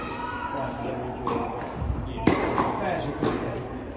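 Tennis ball knocks, racket hits and bounces on the court surface, a series of sharp knocks with the loudest about two and a half seconds in, over voices.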